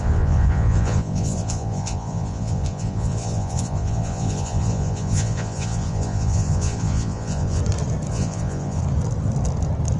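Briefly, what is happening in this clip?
Birch-bark tinder being lit with a ferrocerium rod: irregular light ticks and crackles as the tinder catches and starts to burn.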